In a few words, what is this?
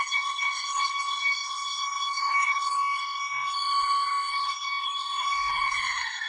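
siren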